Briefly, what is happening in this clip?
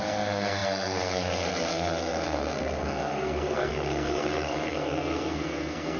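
Speedway motorcycles' single-cylinder methanol engines running as the bikes circle the track.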